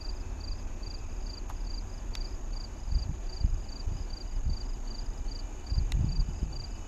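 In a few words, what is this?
insect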